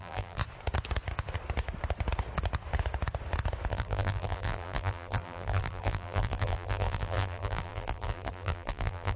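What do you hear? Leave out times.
Rolling fire of black-powder Böller salute guns.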